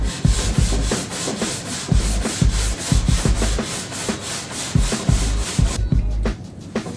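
A handheld brush scrubbing rapidly back and forth over a snowboard's waxed base, about four strokes a second, to work the wax in and smooth the base after scraping. It pauses briefly about five and a half seconds in, then starts again.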